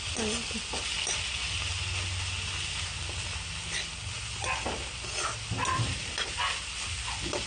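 Diced potatoes and brahmi leaves frying in oil in a kadai, sizzling steadily while a metal spatula stirs them, with sharp clicks of the spatula against the pan every second or so.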